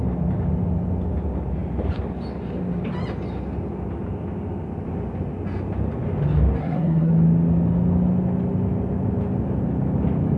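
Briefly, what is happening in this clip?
Bus engine and road noise heard inside the cabin while driving, a steady low drone whose engine note shifts up and down.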